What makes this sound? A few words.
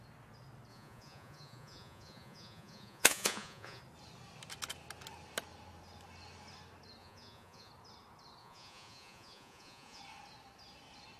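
air rifle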